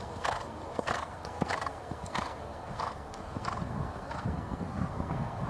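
A horse cantering on sand footing under a rider: a steady stride rhythm, about three strides every two seconds.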